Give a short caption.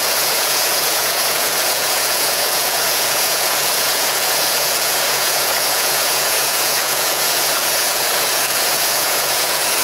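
Tractor engine running steadily as it pulls a ridging and plastic-mulch-laying implement, under a constant loud rushing noise from the working machinery, with a steady low hum throughout.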